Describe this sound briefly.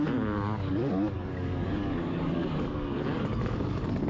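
Motocross bike engine at racing speed, heard onboard, rising in pitch and falling back again and again as the rider accelerates, changes gear and rolls off around the track.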